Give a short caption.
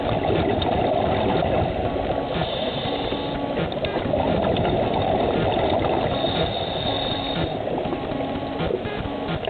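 A scuba diver breathing through a regulator underwater.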